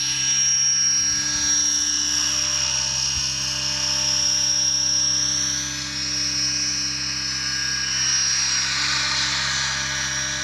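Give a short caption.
Nitro-engined RC trick helicopter flying, its engine and rotors giving a steady high-pitched whine.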